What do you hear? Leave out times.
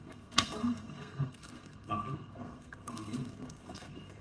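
Close-miked eating sounds: a metal fork scraping and clinking in a ceramic bowl of salad as lettuce and cucumber are speared, with moist chewing.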